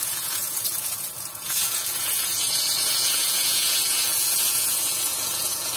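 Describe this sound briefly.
Raw-mince-stuffed paratha frying in oil on a tawa, with a steady sizzle that swells louder several times.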